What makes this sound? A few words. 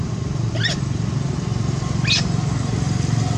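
monkey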